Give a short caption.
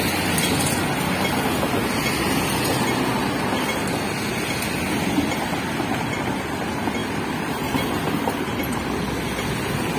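City street traffic: a steady hum of passing cars.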